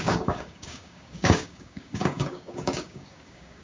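Paper and craft tools being handled on a cutting mat: several short rustles and scrapes, with a sharper knock about halfway through.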